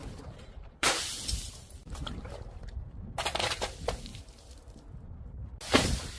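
Liquid-filled balloons bursting and splashing onto paving tiles. A sharp burst with a hissing spray comes about a second in, a cluster of wet splats follows a little past halfway, and another loud burst comes near the end.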